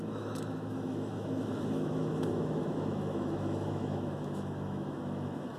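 A steady low mechanical hum made of several low tones, which stops shortly before the end, with a short burst of noise right at the start.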